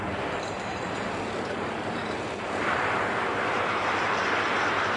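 A steady machinery rumble, then from about three seconds in a loud hiss of oil and gas jetting under pressure from a newly capped wellhead. The well is still flowing and not yet shut in.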